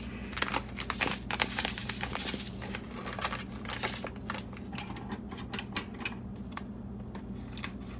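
Paper sachet of flan powder crinkling and rustling as it is handled and pulled at to get it open, with a run of sharper separate clicks in the second half.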